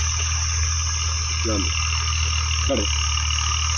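Steady chirring chorus of insects over a low steady hum, with two short rising calls or squeaks about halfway through.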